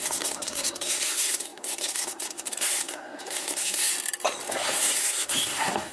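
Rubbing and scraping handling noise as the camera is carried up a metal ladder onto a camper trailer's roof, with a few light knocks along the way.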